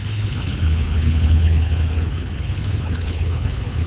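Low, steady rumble like a motor vehicle running nearby, swelling about a second in and easing later. A few faint light clicks come a little past the middle.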